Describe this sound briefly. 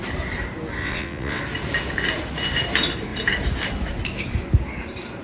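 Small clay diyas (earthenware oil lamps) clinking and knocking lightly as they are handled and set down on a hard surface.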